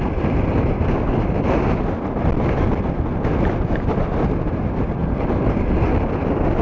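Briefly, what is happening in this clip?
Storm wind buffeting the microphone in a steady, heavy rumble, over waves breaking and washing up a pebble lakeshore.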